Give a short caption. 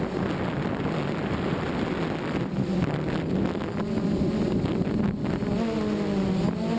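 Multirotor drone's electric motors and propellers running in flight, heard from the drone's own on-board camera: a loud, steady buzz whose pitch wavers up and down as the throttle changes.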